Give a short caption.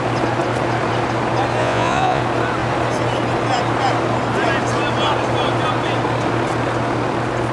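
Distant, indistinct voices of players and spectators calling out during a soccer game, over a steady low hum that runs throughout.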